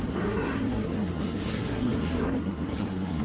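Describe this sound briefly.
Can-Am ATV engine running on a trail ride.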